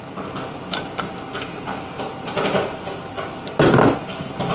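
Small clicks and taps of a sauce bottle and glasses being handled on a counter, with two loud knocks in quick succession close to the microphone about four seconds in.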